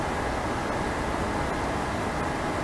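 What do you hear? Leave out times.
Steady background hiss of room tone, even and unchanging, with no distinct event.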